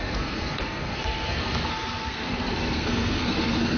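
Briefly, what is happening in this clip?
Wind buffeting the microphone: a steady, uneven low rumble with a few faint clicks.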